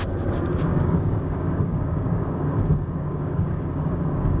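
Steady road and engine noise inside a moving car's cabin, a constant low rumble. A few light clicks and rustles come in the first second or so.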